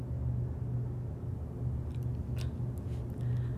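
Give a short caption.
A steady low rumble.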